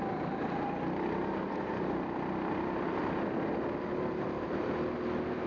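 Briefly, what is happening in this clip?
Racing go-kart engine heard from on board, running hard through laps of an indoor track. Its pitch rises and falls with the throttle, dropping briefly a few times as it slows for corners.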